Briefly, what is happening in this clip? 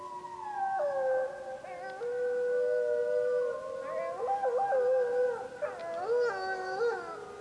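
A pack of wolves howling in chorus, several voices overlapping at different pitches, their long notes stepping and wavering.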